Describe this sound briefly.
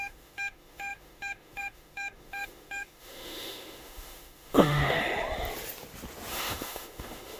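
Metal detector giving its target signal.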